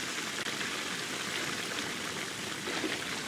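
Water gushing steadily out of the end of a pool pump's discharge hose and splashing onto rocks, a constant rushing as the swimming pool is drained.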